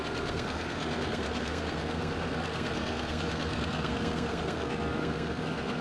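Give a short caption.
Diesel-electric locomotives at the head of a loaded coal train working hard as they pull away, a steady heavy engine drone mixed with the rumble of the cars on the rails.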